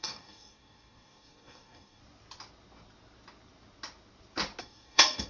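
Scattered light clicks and knocks of a graphics card being handled and lined up with its slot in a PC case, with a couple of louder clicks near the end, the sharpest just before it ends.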